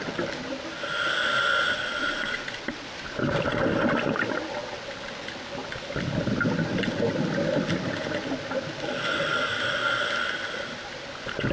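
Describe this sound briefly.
Scuba diver breathing through a regulator, recorded underwater. Each breath is a short hissing inhale with a whistly tone.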